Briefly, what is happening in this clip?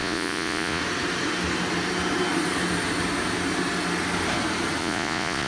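Carpet extractor's vacuum motor running steadily, an even rushing noise with a faint high whine, as it pulls dirty water from the carpet into its recovery canister.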